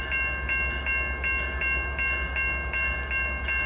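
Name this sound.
train horn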